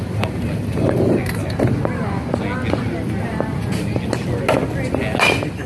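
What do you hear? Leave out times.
Outdoor ballfield ambience: a background murmur of spectators' voices, broken by several sharp knocks.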